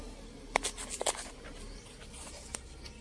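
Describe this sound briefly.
Irregular small clicks and scrapes of hands working an electrical wiring connector, cleaning its terminals, over a low rumble.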